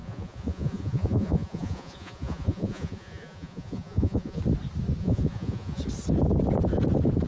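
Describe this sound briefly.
Footsteps on dirt and grass with handheld camera handling noise, a run of irregular low thuds.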